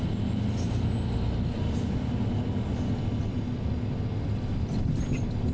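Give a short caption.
Inside a Mercedes-Benz Citaro C2 K city bus on the move: its OM936 inline-six diesel and ZF automatic gearbox running under a steady drone, with small rattles and clicks from the cabin.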